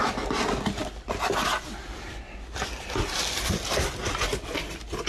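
A cardboard box's flaps being folded back and plastic air-pillow packing crinkling and rustling under a hand, in irregular crackles and taps.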